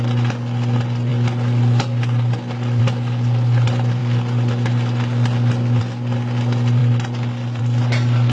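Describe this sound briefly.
High-voltage electrical arc on overhead power distribution lines: a loud, steady low buzz with crackling over it. It is a fault arc from an overloaded line.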